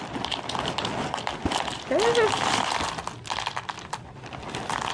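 Post Honeycomb cereal pouring from its box into a bowl: a rapid, uneven patter of light pieces clicking and rattling against the bowl and one another, with a brief voiced sound near the middle.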